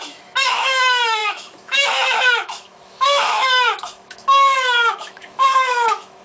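Newborn baby crying: a string of short wails, about one a second with short breaths between, each falling in pitch.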